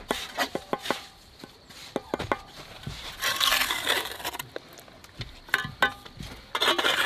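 Steel bricklaying trowel clinking and scraping against bricks and wet mortar: a series of sharp clinks and taps, with a longer scraping stroke about three and a half seconds in and another near the end.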